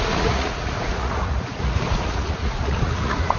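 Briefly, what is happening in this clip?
Small waves washing onto a sandy shore, with wind buffeting the phone's microphone in a heavy low rumble.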